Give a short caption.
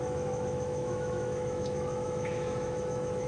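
A steady, unchanging hum with a fixed pitch, with a few faint light clicks.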